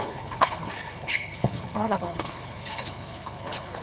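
Mostly speech: a man's voice protesting a line call, loudest right at the start, with two short sharp knocks, one about half a second in and one near the middle.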